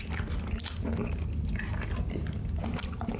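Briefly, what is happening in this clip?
Close-miked biting, crunching and chewing of crisp, cheese-seasoned fried chicken, in a dense irregular run of crunches.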